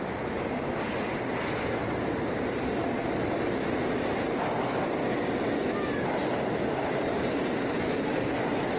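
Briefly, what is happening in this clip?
New York City subway train running along the platform: a loud, steady rumble of steel wheels on the rails.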